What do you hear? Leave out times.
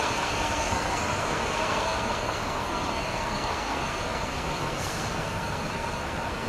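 City street traffic.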